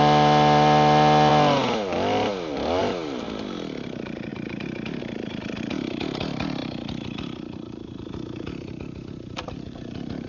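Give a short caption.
Chainsaw running at full throttle.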